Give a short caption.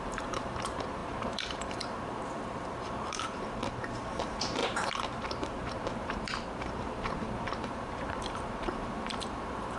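Close-miked biting and chewing of a Häagen-Dazs vanilla almond ice cream bar: its chocolate-and-almond coating cracks and crunches in irregular sharp bites between softer chewing.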